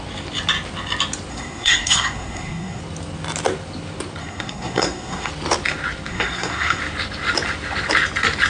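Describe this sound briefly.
Knife and fork clinking and tapping against a dinner plate in scattered sharp strokes.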